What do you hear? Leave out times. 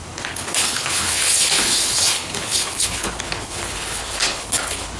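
Hands pressing and rubbing aluminium foil tape down along a box seam, giving faint crinkling, rubbing and small taps, over a steady low hum.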